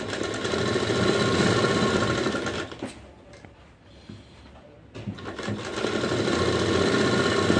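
Straight-stitch sewing machine running steadily, stitching a sleeve into a blouse's armhole. It stops about two and a half seconds in for a couple of seconds while the fabric is turned, then starts up again.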